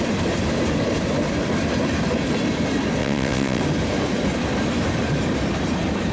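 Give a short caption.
Freight train cars rolling steadily past at close range: the continuous, loud rumble and clatter of steel wheels on the rails.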